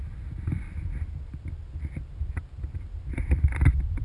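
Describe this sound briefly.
Handling noise from a GoPro carried low on a monopod: irregular knocks and rubbing over a steady low wind rumble on the microphone.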